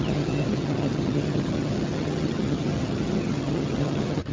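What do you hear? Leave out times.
Steady rush of flowing river water, running near a waterfall.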